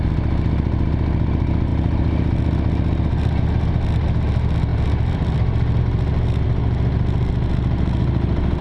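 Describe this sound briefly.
Motorcycle engine running while riding, heard from on the bike.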